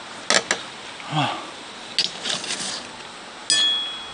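Wooden chopsticks clicking against a metal plate, a few sharp taps, the last one near the end setting the plate ringing briefly. A short hum of a voice comes in between.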